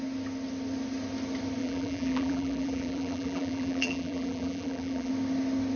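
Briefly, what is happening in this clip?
A steady machine hum at one unchanging pitch.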